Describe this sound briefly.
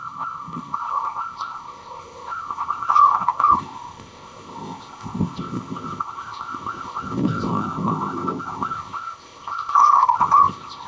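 Zebra dove (perkutut) singing: rolling, trilled cooing notes throughout.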